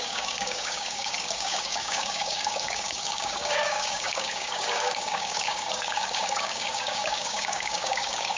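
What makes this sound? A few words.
fountain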